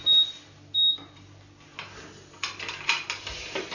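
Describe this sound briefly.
Stand mixer motor running at speed, kneading bread dough with the dough hook.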